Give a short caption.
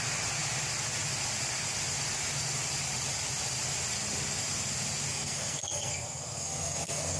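A road vehicle passes by.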